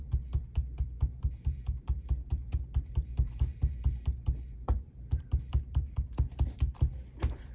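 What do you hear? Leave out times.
Small foam ink dauber pounced rapidly onto a stencil laid over shrink plastic on a table.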